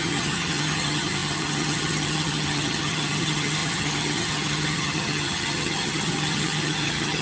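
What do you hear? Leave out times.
Rice combine harvester's engine running at a steady speed as the machine works through the rice field, a constant even drone.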